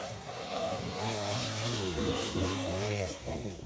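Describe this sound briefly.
Dirt bike engine revving in repeated surges.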